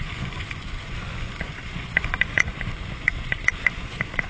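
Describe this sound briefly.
Mountain bike descending a rough dirt forest trail: tyres rumbling over the ground, with frequent sharp rattles and clicks from the bike as it bounces over bumps, and wind buffeting the microphone.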